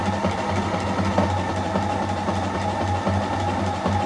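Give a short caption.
Reliable Barracuda walking-foot sewing machine sewing a zigzag stitch through nine layers of cloth.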